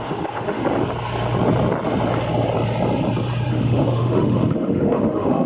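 JCB 3DX backhoe loader's diesel engine running steadily under load as the front loader bucket pushes a heap of loose soil and clods, the earth crumbling and scraping ahead of the blade. The steady low engine note drops back about four and a half seconds in.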